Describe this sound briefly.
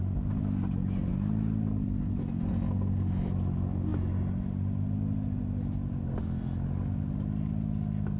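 Off-road vehicle engine running continuously, its revs rising and falling gently, with scattered clicks and knocks over it.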